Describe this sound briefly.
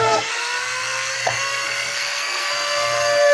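Handheld Dremel rotary tool running at high speed with a steady whine, grinding eye holes into a carved wooden bear.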